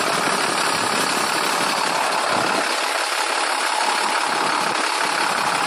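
International DT466 7.6-litre diesel engine idling steadily, heard close up at the front of the engine by the belt pulleys.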